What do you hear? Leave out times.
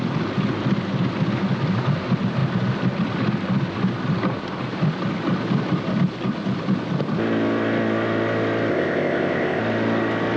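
Boat engine running.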